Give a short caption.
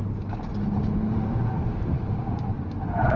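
In-cabin sound of a VW MK7 GTI's APR Stage 1-tuned turbocharged 2.0-litre four-cylinder working hard through an autocross course.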